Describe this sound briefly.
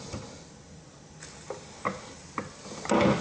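Small metallic clicks and ticks of a hose fitting being threaded by hand onto a washing-machine supply valve.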